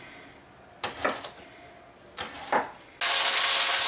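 A chef's knife cuts celeriac on a wooden cutting board in a few sharp chops. Just after three seconds a steady sizzle starts abruptly: wild boar leg searing in hot fat.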